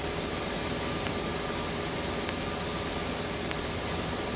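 Steady drone of a Cessna 172M's four-cylinder Lycoming engine and propeller in flight, heard inside the cockpit.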